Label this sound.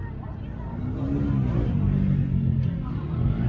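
motorcycle engine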